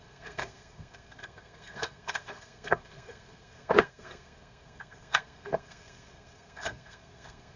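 Handling noise at a workbench: scattered clicks and knocks of small metal rivet parts and a hand tool on the wooden bench top, with the sharpest knock about three and a half seconds in. Near the end a hand blind-rivet tool clicks as it is worked on the thin aluminium sheet.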